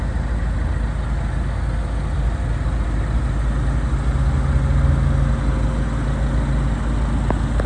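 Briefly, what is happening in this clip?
Ford Focus ST's engine idling steadily with a low, even rumble.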